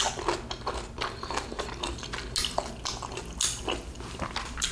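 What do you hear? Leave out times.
A person chewing food close to the microphone, with frequent sharp crunches and clicks.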